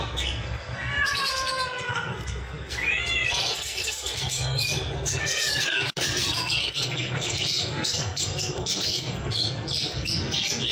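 A cat meowing again and again, each meow falling in pitch, over high chirping and a steady low hum.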